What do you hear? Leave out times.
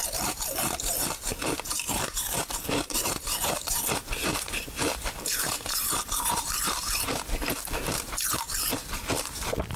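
Close-miked biting and chewing of a thin sheet of ice frozen with basil seeds: dense, continuous crunching and crackling.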